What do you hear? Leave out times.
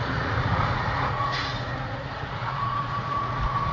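Track tamping machine's engine running steadily, with an intermittent high warning tone sounding in beeps of varying length and a few sharp knocks.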